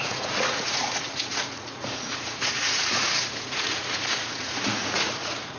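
Cardboard box and bubble-wrap packaging being handled: irregular rustling and crinkling with scattered sharp clicks, thickest about halfway through, as a blister-packed wire stripper is taken out of the box.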